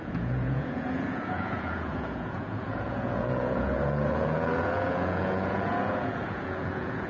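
A motor vehicle engine passing and accelerating, its pitch sliding as it goes by, loudest around the middle, over steady street noise.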